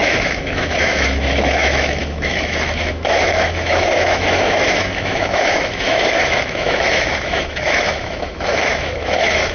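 Footsteps crunching through a thick layer of dry fallen leaves, a crackling crunch with each step at an even walking pace.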